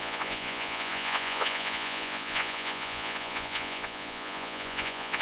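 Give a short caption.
Mountain bike rolling over a dirt forest track: a steady crackling rush of tyres on the ground with scattered clicks and rattles from the bike.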